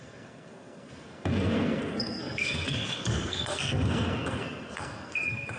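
Table tennis rally: the ball clicking off bats and table in quick, irregular knocks, starting about a second in, with short high squeaks of shoes on the court floor.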